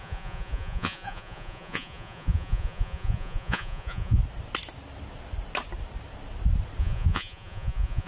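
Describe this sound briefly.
Dead, rain-soaked branches being cut and broken by hand.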